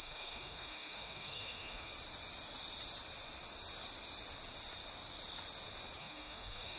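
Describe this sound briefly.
Dense chorus of night insects in a tropical rainforest: a steady high trilling and buzzing with a fast pulsing beat.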